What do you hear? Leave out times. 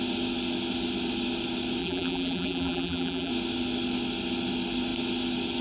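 TIG welding arc on a back-purged stainless steel exhaust pipe: a steady hiss over a constant low hum.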